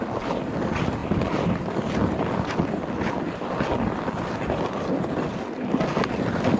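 Footsteps on packed snow at a walking pace, about two steps a second, with wind noise on the microphone.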